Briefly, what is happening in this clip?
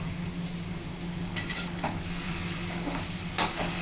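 Metal spoon stirring and scraping a thick vegetable-and-potato mash in a metal kadhai on the stove, with scattered sharp clinks of the spoon against the pan.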